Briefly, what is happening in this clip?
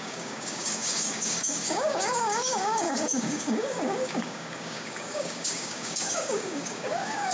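A kitten growling over its food as it eats.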